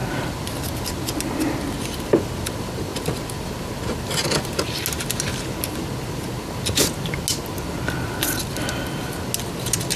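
Small sharp clicks and light scrapes of a small screwdriver prying at a model locomotive's truck to work it free of the frame. The clicks come irregularly, the loudest about seven seconds in.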